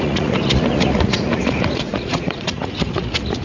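Footsteps of two people running, sharp uneven steps several a second over a steady low background noise.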